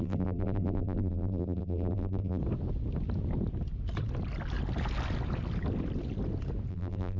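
Wind buffeting the microphone over water slapping and splashing against a kayak's hull in choppy water, with a louder rush of splashing about four and a half to five and a half seconds in.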